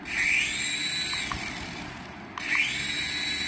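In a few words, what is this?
toy helicopter motor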